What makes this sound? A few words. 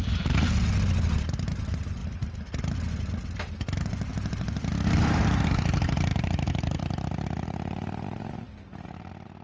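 engine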